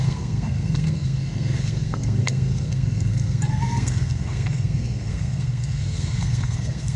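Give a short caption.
Steady high-pitched insect drone over a low outdoor rumble.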